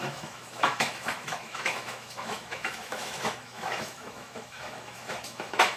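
Cardboard box and packaging being handled: irregular rustling, scraping and light knocks as hands rummage in a shipping box and lift its contents, with one louder handling noise about five and a half seconds in.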